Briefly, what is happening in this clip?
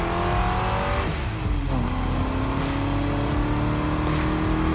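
Car engine revving hard during a burnout, with tyre smoke all around.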